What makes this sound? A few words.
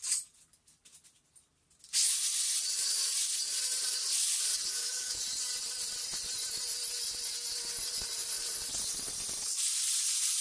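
angle grinder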